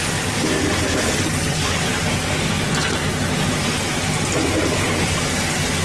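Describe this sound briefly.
Kitchen tap running into a stainless steel sink while dishes are washed by hand.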